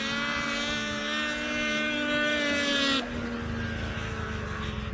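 Two snowmobiles launching in a drag race, their engines revving up in a rising whine at full throttle. The whine is loudest about three seconds in, then drops off sharply to a lower engine drone as the sleds pull away down the track.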